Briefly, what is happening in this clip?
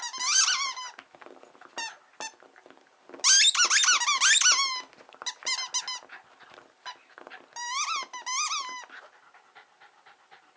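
A Jack Russell Terrier chewing a plush squeaky toy, setting off quick runs of high squeaks that wobble in pitch, with short pauses between the runs.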